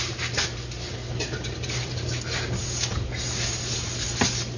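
A cloth wiping a spill off a hot glass-ceramic electric cooktop, a series of irregular rubbing strokes, over a steady low hum.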